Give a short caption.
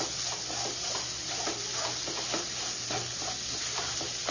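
Wooden spatula stirring and scraping scrambled egg and drumstick leaves in a nonstick kadai, over a steady sizzle of frying.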